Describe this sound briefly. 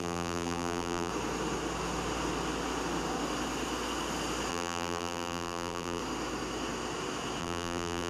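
InterCity 125 high-speed train pulling out.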